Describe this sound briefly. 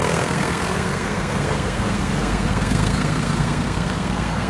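Busy city street traffic: vehicle engines running steadily at an intersection, with cars and motor scooters passing.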